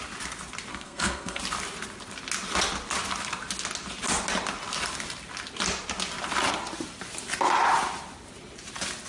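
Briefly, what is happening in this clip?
Hands kneading and squeezing floam, sticky slime packed with small foam beads: a dense, irregular run of crackling and crunching as the beads rub and pop in the slime.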